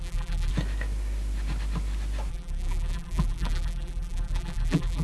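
Soft, irregular rubbing and small clicks of a cotton swab scrubbing the rubber pinch roller of a cassette deck mechanism, over a steady low hum.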